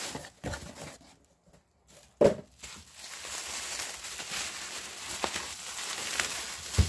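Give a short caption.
Bubble wrap crinkling and rustling as it is handled and pulled open, with scattered sharp crackles and knocks.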